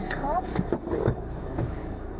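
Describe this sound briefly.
A car engine idles inside the cabin, a steady low hum.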